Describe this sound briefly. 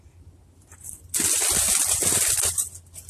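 A single sharp click.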